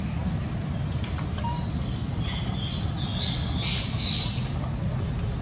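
Insects shrilling steadily at a high pitch, swelling in several louder bursts between about two and four and a half seconds in, over a low background rumble.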